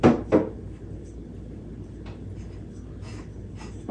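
A sheer curtain being gathered onto a wooden rod: two quick, loud rustling knocks of fabric and wood close together near the start, then faint handling sounds.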